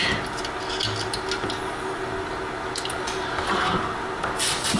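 Light handling noise at a circuit board: a few faint, scattered clicks and soft rubbing as coaxial cables and connectors are moved. A low steady hum sits underneath.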